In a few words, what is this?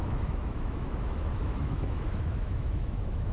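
ocean surf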